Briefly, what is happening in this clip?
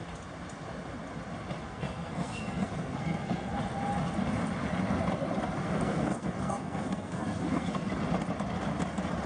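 Small narrow-gauge diesel locomotive hauling open passenger cars, approaching and passing close by: engine running and wheels running on the rails, growing louder to a peak as it passes.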